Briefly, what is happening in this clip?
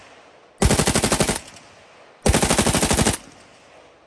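AK-pattern assault rifle firing on full auto: four bursts.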